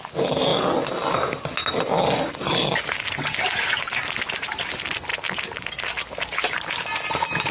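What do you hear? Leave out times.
A long metal stirrer scraping and clinking against a metal cooking pot as rice is stirred over a fire, with many short clicks throughout.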